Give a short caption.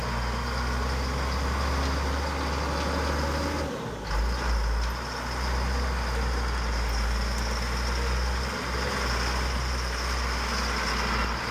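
Dump truck's Caterpillar 3126 inline-six turbo diesel engine running, its low drone shifting in pitch and level a few times, with a few short sharp sounds.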